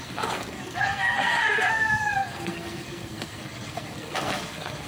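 A rooster crowing once, a call about a second and a half long that falls away at the end, over the light wash of water from a swimmer in a pool.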